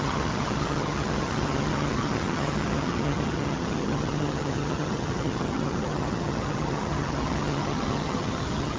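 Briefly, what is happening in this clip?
Ocean surf breaking and washing up a sandy beach, with wind rumbling on the microphone.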